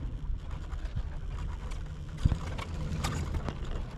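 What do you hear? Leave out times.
Wind buffeting an action camera's microphone on a moving chairlift: a steady, fluctuating low rumble.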